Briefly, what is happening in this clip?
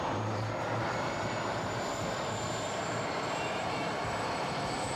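Homemade gas-turbine jet engine on a go-kart running, a high turbine whine over a rushing blast of exhaust.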